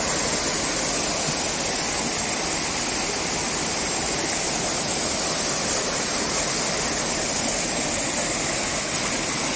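Small forest waterfall and stream rushing steadily over boulders, a full, forceful flow of white water.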